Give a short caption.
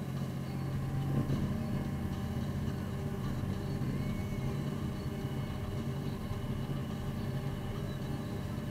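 Snowplow truck's engine running steadily while the truck pushes snow with its front blade, a low even drone.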